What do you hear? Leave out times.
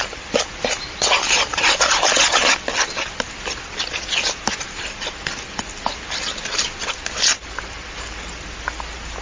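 A spoon scraping and clicking against a camping plate while stirring a thick red spice paste, with wet squishing.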